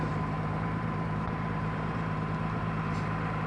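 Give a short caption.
Boeing 787-9 airliner's Rolls-Royce Trent 1000 turbofans running at low thrust as it taxis: a steady jet-engine drone with a low hum and a thin steady whine.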